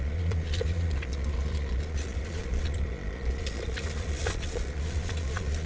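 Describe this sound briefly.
Steady low hum of a car idling, heard from inside the cabin, with scattered clicks and rustling of packaging being handled.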